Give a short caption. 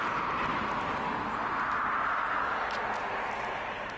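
Cars passing by on the road one after another.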